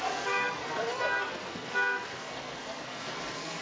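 A vehicle horn beeps three times in short, even toots, each under a quarter second, over voices and road traffic.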